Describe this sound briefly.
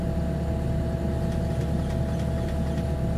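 Diesel engine of a Kubota SVL95 compact track loader running at a steady idle.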